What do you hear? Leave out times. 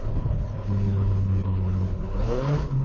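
Hyundai HB20's 1.0 three-cylinder engine, heard from inside the cabin through an opened exhaust cutout, accelerating through the gears. The note climbs and drops back at each shift, several times over, and ends in a deep, loud, steady drone.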